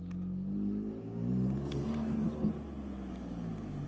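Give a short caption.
BMW M4's 560 hp tuned twin-turbo straight-six running at low speed, its note rising and falling as the car moves past.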